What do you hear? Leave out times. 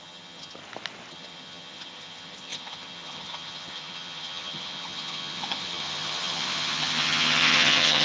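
Dog crunching dry kibble, heard as scattered sharp clicks, while a vehicle passes on a wet road.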